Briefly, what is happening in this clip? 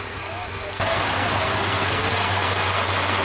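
Diesel railcar engine idling steadily at the platform, a continuous low hum with a steady higher drone.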